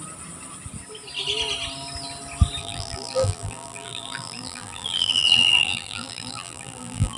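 Wild birds calling: assorted short chirps from about a second in, and twice a falling, trilled call, in the middle and near the end. A few faint low knocks sound in between.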